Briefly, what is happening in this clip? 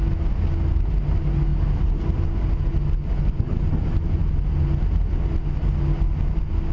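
Cabin noise inside an Airbus A320-200 at a window seat: a steady low rumble of the engines and airframe.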